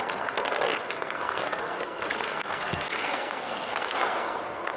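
Ice hockey rink practice ambience: a steady hiss with scattered sharp clacks of sticks and pucks and skates on the ice, including a quick rattle of clicks at the start.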